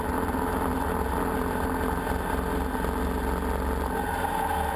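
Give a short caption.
Motorcycle running steadily at road speed, heard from an onboard camera, with engine drone under a heavy low rush of wind on the microphone.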